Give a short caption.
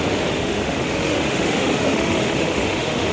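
Steady rush of sea surf washing and foaming around reef rocks, with no distinct breaks or impacts.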